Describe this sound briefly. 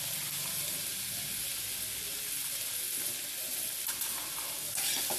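Chopped onion and tomato with spices sizzling in oil in a steel kadhai.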